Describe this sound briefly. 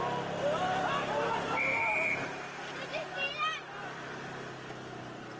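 Rugby players and spectators shouting.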